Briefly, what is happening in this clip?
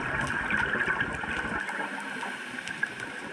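Underwater sound through a dive camera's housing.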